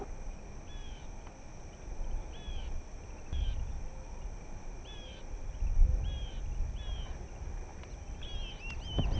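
Steady high-pitched insect drone with a bird repeating a short arched call note about once a second; near the end the calls come faster over some rustling.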